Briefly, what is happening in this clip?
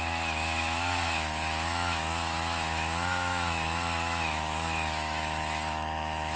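A backpack brush cutter engine drives a chainsaw-bar attachment through a coconut palm trunk. The engine speed rises and dips as the chain bites.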